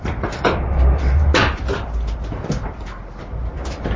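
Hand tools and loose parts clicking and knocking against car metal in an engine bay being taken apart, in a string of separate short knocks, the loudest about one and a half seconds in. A steady low hum runs underneath.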